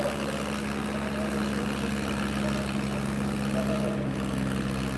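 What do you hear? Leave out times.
Diesel engines of a Sonalika and a Farmtrac tractor running steadily at full throttle under heavy load as the two hitched tractors pull against each other.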